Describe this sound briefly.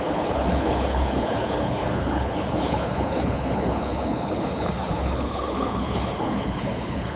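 PATH PA-5 subway car running through a tunnel, heard from inside the car: steady wheel and track rumble.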